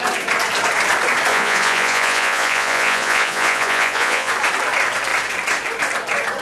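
Theatre audience applauding: dense, loud clapping that starts to thin out near the end.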